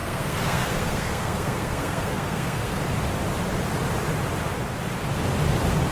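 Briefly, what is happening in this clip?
Ocean surf.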